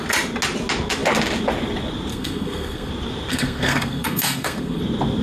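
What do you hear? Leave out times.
.22 gunshot.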